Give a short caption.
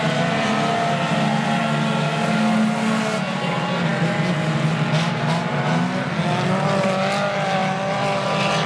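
A pack of four-cylinder dirt-track stock cars racing, several engines running at once. Their pitch rises and falls continuously as the cars lift and accelerate.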